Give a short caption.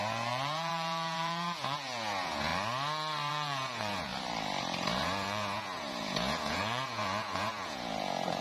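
Stihl MS 382 two-stroke chainsaw revving up and dropping back over and over as it cuts through the limbs of a felled tree, with a few steadier stretches held under load.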